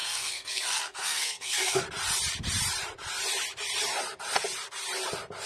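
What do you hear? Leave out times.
Hand sanding of old painted wooden boards with a sanding block and coarse sandpaper.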